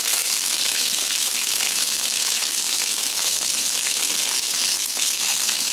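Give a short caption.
Chicken wings frying in oil in a wok: a steady sizzling hiss full of fine crackles.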